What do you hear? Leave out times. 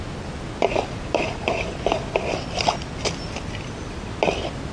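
Dug soil and small stones in a handheld plastic scoop being shaken and handled, giving a string of sharp clicks, knocks and short rattles.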